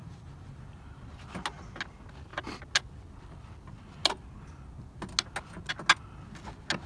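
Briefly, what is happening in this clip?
Adjustable wrench clicking and clinking on a Freightliner Cascadia radiator drain plug as it is backed out in repeated half turns.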